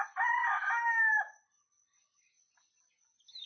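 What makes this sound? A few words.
songbird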